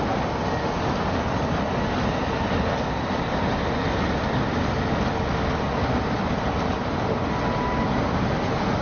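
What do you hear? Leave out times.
Class 317 electric multiple unit running along the line, heard from inside the passenger saloon.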